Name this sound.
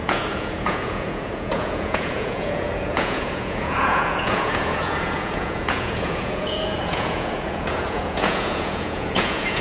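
badminton shuttlecock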